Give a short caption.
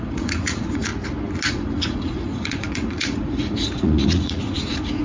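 Hard plastic toy parts clicking and tapping as the legs of a take-apart dinosaur toy are fitted on and fixed with plastic screws: scattered sharp clicks.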